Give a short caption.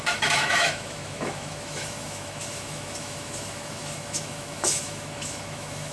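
Wooden spatula stirring and knocking in a wok of frying mushrooms.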